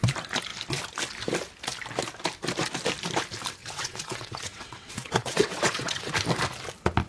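Water and soluble cutting oil sloshing and knocking inside a capped plastic squeeze bottle as it is shaken hard to mix the coolant emulsion, a rapid uneven run of splashes that stops near the end.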